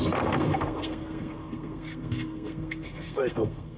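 Inside a MAZ-203 city bus: a loud burst of noise in the first second, then a steady hum over the low running of the bus until about three seconds in, with a short voice near the end.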